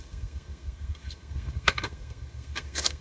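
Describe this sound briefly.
Long-handled pruning shears cutting juniper branches: a series of sharp clicks and snaps.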